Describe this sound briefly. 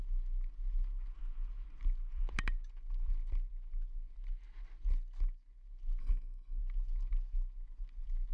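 Mountain bike descending a rough dirt trail: wind rushing over the camera's microphone as a heavy steady rumble, with the tyres and bike rattling over the ground.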